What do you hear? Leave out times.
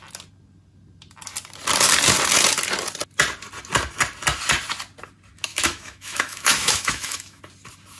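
Plastic film peeled off a meat tray and paper towels torn and crinkled, in two long stretches of rustling, with scattered taps and clicks. Between them, a run of knife thuds on a wooden cutting board.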